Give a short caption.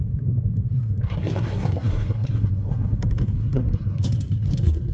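A hooked bluefish thrashing and splashing at the water's surface beside a kayak hull as it is landed, in several rushing bursts, over a steady low rumble.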